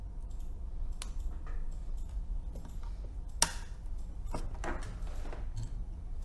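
A few sharp clicks and taps from handling and seating a plastic phone-board holder on a workbench, the loudest a little before the middle, over a steady low hum.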